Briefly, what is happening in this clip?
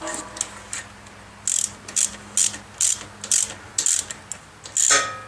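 Hand socket ratchet clicking in short spells as a bolt is snugged down into a freshly rethreaded hole in a lawn mower's cylinder head.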